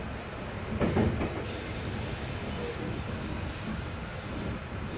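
Passenger train running along the track, heard from inside the carriage: a steady rumble of wheels on rail, a louder clatter about a second in, and a faint high wheel squeal from about one and a half seconds in.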